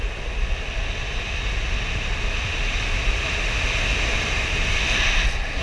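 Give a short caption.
Airflow rushing past a paraglider in flight, buffeting the camera's microphone: a steady wind rush with a heavy low rumble.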